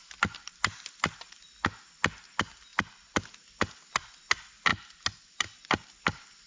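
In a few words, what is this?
hatchet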